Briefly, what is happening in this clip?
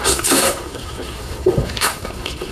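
Close-up eating of spicy glass noodles: wet chewing and mouth clicks.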